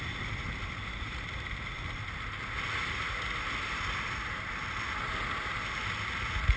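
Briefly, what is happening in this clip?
Wind buffeting a GoPro action camera under an open parachute canopy: a steady rumbling rush with a few short knocks scattered through it.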